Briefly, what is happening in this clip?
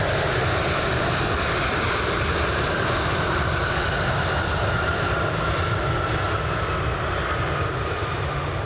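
Boeing 737-800 airliner's CFM56 turbofan engines as it lands and rolls out on the runway.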